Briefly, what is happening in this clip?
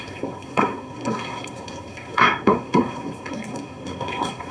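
Hands mixing pork ribs in a thick mayonnaise and soy sauce marinade in a bowl: irregular wet squelches and slaps of meat.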